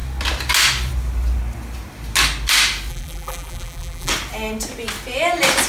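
Maxi-Cosi car seat adapters clicking into the frame of a Bugaboo Cameleon3 stroller: two sharp snaps about two seconds apart as each adapter locks in.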